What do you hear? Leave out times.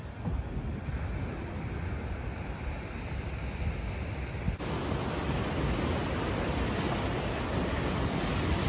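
Surf washing up on a sandy beach: a steady rush of waves with wind on the microphone.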